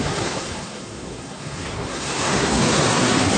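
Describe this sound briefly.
Small sea waves breaking and washing in at the shoreline.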